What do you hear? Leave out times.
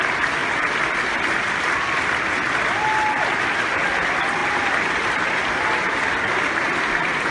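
Large theatre audience applauding steadily, a dense, even clapping that does not let up.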